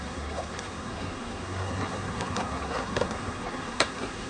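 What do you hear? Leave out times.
Hands working fabric out from under a sewing machine's hemmer foot, with irregular light clicks and taps from the fabric and machine parts over a low background.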